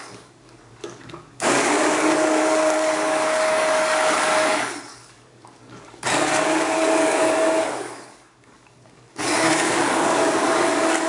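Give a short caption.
Bosch ErgoMixx MSM66150 600 W immersion blender puréeing vegetable soup in a steel pot.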